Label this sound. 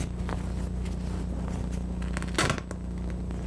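hum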